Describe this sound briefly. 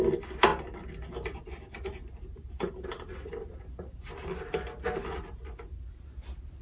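Close handling sounds of a wooden tailpiece against a gourd banjo's rim: scratching, rubbing and small clicks as it is fitted.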